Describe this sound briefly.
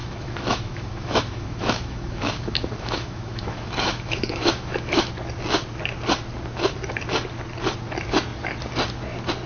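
A person chewing a mouthful of crunchy O-shaped cereal in milk.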